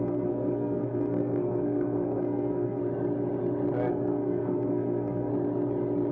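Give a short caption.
Loud, steady mechanical hum made of several held tones that do not change.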